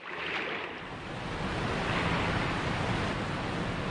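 Steady rushing noise of waves, swelling up within the first second and then holding loud.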